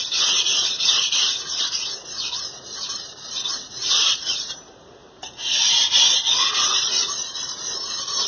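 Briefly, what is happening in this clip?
KitchenAid santoku's steel blade stroked rapidly back and forth on a wet Shapton Pro 1000-grit whetstone.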